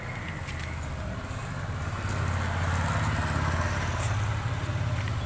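A motorcycle engine running, a steady low pulsing rumble that grows louder about two and a half seconds in and then eases off.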